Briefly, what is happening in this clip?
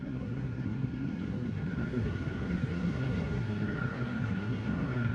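Heavy diesel engines of a line of LiuGong road rollers running steadily, a continuous low rumble with a thin, steady high whine over it.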